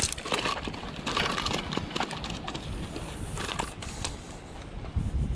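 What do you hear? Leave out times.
Footsteps and handling noises: irregular clicks, knocks and low thumps as the angler moves about on the path and grass with a fishing rod.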